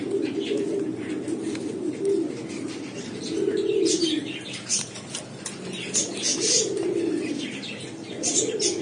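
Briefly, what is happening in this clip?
Domestic pigeons cooing steadily, several at once, with repeated short flurries of wing flapping.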